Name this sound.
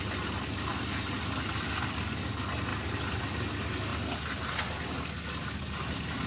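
water tap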